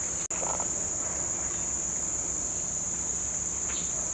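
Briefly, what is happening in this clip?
Steady high-pitched chorus of insects buzzing from the surrounding tropical vegetation.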